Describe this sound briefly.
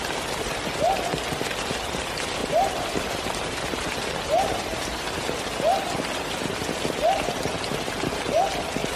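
Steady rain falling.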